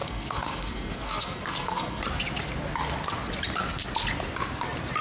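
Pickleball paddles hitting the plastic ball: a quick, irregular run of hollow pocks, some near and some farther off from other courts.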